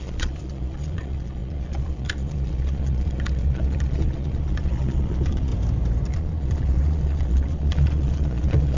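Car driving slowly over a rough, stony dirt road, heard from inside the cabin: a steady low engine and road rumble that builds slightly, with a few scattered sharp knocks as the tyres go over loose stones.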